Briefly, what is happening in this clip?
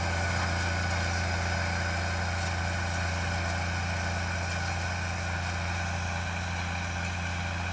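Ursus 1634 tractor's diesel engine running steadily under load while it pulls a disc harrow, a low even drone that slowly fades as the tractor moves away.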